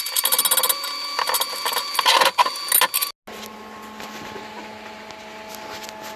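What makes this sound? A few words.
MIG welder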